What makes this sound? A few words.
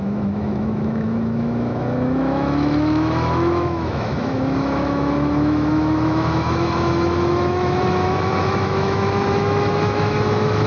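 car engine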